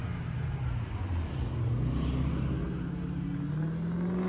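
Black BMW E46 3 Series sedan driving past and accelerating away, its engine and exhaust loud, with the note climbing steadily in pitch over the last couple of seconds.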